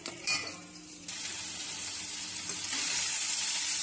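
A spoon clinks sharply twice against a steel bowl of semolina batter in the first half-second. Then comes the sizzle of a spiced potato and onion masala frying in oil in a kadai as a spatula stirs it, a steady hiss that grows louder about three seconds in.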